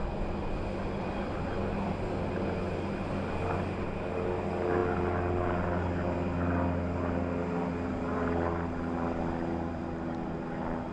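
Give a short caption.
Cessna 172 Skyhawk's single piston engine and propeller droning as it flies past.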